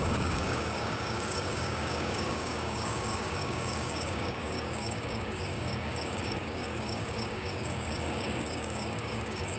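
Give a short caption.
Crickets chirping steadily while a car's engine runs.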